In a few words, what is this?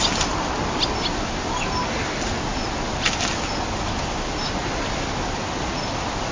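ferret digging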